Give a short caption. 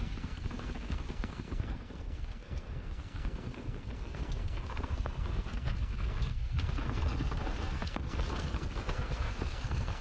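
Mountain bike riding fast down a rough trail: wind buffets the camera microphone with a low rumble, mixed with tyre noise and scattered knocks from the bike over the ground.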